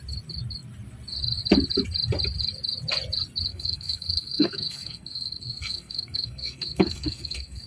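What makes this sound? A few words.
cricket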